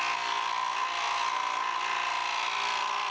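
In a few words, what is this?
impact wrench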